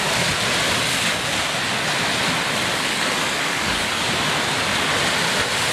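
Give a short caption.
Ocean surf.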